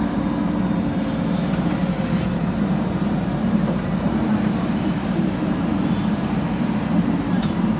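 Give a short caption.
JCB 3DX backhoe loader's diesel engine running steadily under load as the backhoe arm and bucket work.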